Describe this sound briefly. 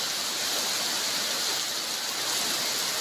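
Heavy rain pouring steadily onto a wet yard, a loud, even hiss that doesn't let up.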